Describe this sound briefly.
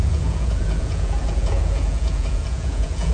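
Staged heavy rain pouring down onto a show pool: a steady, loud rushing with a deep rumble under it, and audience voices over it.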